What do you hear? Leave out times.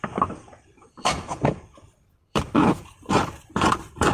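Coconut meat being pried out of the shell with a sharp hand tool (tukalan) for copra.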